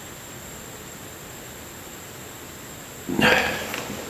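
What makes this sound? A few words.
handling noise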